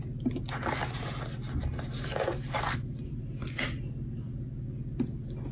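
Paper sticker strip being peeled from its backing and handled: a few short, papery tearing and rustling sounds, then a single sharp tap a little after three and a half seconds in.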